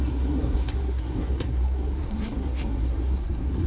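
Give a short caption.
Steady low rumble of an airliner heard from inside the cockpit while it moves on the ground.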